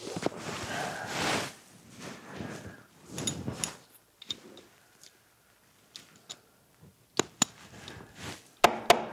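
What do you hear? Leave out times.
Hand ratchet wrench driving in a caliper bolt on a front disc brake caliper.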